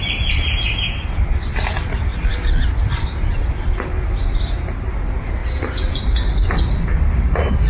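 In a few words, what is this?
birds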